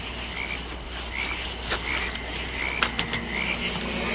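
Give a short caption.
Night-time woods ambience.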